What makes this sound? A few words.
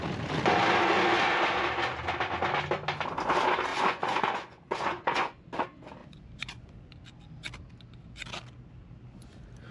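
charcoal briquettes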